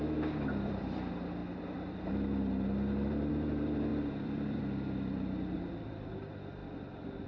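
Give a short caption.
1997 Lexus LX450's 4.5-litre inline-six engine pulling at crawling speed.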